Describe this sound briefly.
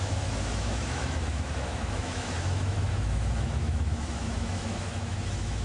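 BMW E39 M5's S62 V8 running on a chassis dyno.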